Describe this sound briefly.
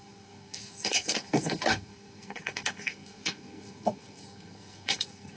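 Clicks and light knocks of small plastic makeup containers being handled and put down on a table.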